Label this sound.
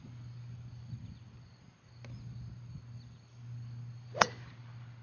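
golf club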